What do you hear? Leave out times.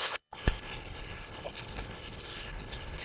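Insect chorus, a loud, steady, high-pitched drone.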